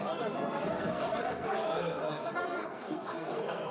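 Several people talking at once: a steady murmur of overlapping voices in a room.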